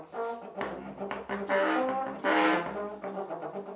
private concert, nov 23, 2007 - Köln, private concert, nov 23, 2007
excerpt from a private concert. playing: dirk raulf, sax - thomas heberer, tp - matthias muche, trb
Cologne, Germany, 29 May 2008